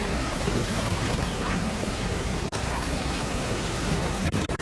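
Loud, steady hiss across the whole range, starting suddenly and cutting out for a split second once in the middle and a few times near the end.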